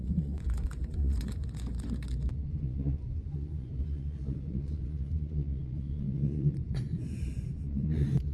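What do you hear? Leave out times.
Passenger train running, heard inside the carriage as a steady low rumble.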